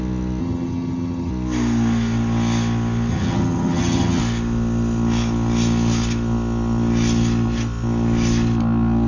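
A small airbrush compressor runs with a steady hum. About one and a half seconds in, the airbrush trigger opens and air hisses from the nozzle, swelling a few times as the spray is worked, while the compressor's note changes under the load. The hiss stops about eight and a half seconds in, leaving the compressor humming.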